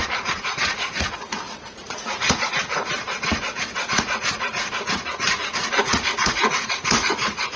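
Chef's knife chopping crisp-fried turkey bacon on a plastic cutting board: quick, steady taps of the blade on the board, several a second.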